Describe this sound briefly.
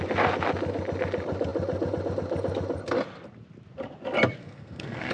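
Motorcycle engine running at low speed with an even, rapid pulsing beat.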